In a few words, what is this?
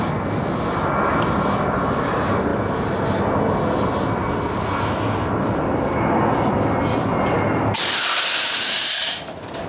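roller shutter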